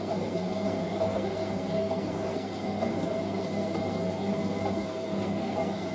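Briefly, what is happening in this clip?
Hotpoint 9530W front-loading washing machine tumbling its wash load.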